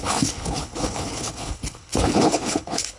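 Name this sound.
paper handling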